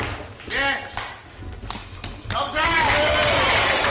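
Arena crowd at a cage fight: voices shouting over a steady crowd din, which drops away in the middle and swells again near the end. There are a couple of sharp knocks in the quieter stretch.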